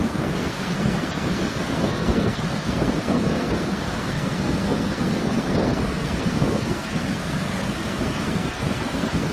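Ocean surf breaking and washing up the beach, mixed with wind buffeting the microphone as a steady, uneven rumble.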